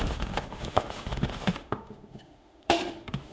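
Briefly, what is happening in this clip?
Handling and unpacking noises.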